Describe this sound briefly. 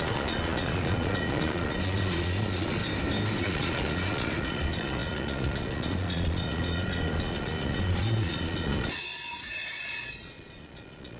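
Railroad crossing bells ringing steadily while a train of rail cars rolls through the crossing.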